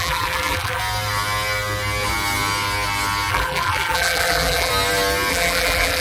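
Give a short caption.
A few handling clicks and knocks.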